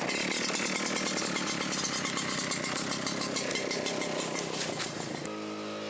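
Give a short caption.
Maruyama BL9000 backpack engine blower pull-started.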